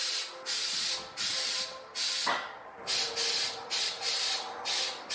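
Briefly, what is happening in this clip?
Air suspension being aired out.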